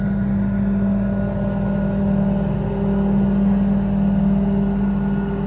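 Mobile crane's engine running steadily during a lift of an air-conditioning unit: a steady drone that swells a little around the middle.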